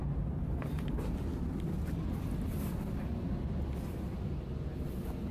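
Steady low rumble with a faint hum running under it, and a couple of faint clicks.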